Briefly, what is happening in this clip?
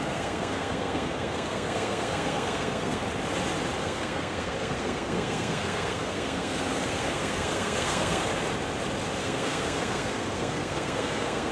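Steady wind and water noise.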